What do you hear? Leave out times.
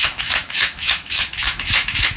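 A tarot deck being shuffled by hand.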